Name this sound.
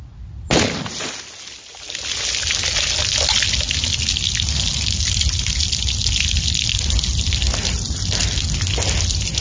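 gunshot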